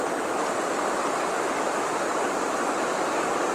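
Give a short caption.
Steady rushing of a mountain river's current, an even, unbroken wash of flowing water.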